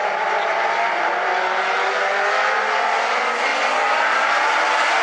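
A pack of Legends race cars running together around a paved oval, their motorcycle engines sounding at once as overlapping engine notes that rise and fall in pitch as the cars accelerate and pass, growing slightly louder toward the end.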